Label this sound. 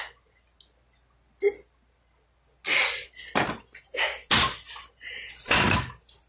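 breathing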